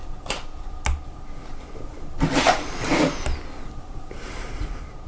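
XILETU tripod being handled on a table: two sharp clicks from its parts in the first second, then a longer scraping, rustling handling noise around the middle.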